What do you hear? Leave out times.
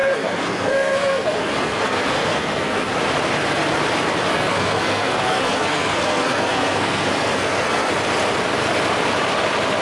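Vintage Ford cars driving past one after another, their engines running under a steady rushing noise.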